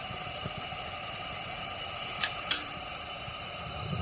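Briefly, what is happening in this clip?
A camping lantern burning with a faint steady hiss.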